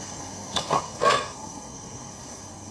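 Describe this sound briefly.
Sharp clicks and knocks.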